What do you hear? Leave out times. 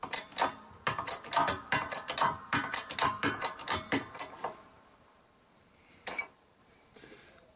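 Quick, irregular metallic clicks and clinks from tools and parts being worked at a shop press.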